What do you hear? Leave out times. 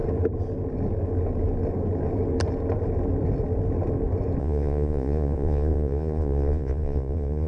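Wind and road rumble on a bicycle-mounted action camera while riding, a loud steady noise with a few sharp clicks from bumps.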